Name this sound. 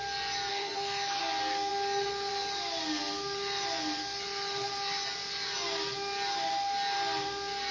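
wood lathe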